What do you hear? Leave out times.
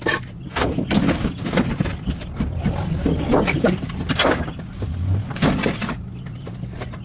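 Construction handling noise from metal roofing panels, lumber and tools.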